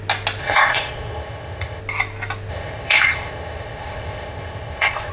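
A few light clicks and taps of kitchenware being handled, the loudest just after two and a half seconds in, over a low steady hum.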